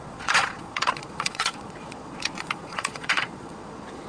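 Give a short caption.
Boot pressing down on a collectible model Ferrari.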